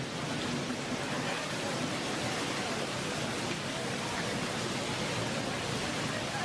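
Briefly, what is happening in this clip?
Heavy rain pouring down in a steady, dense hiss. Water streams off a roof edge and splashes onto a tiled patio.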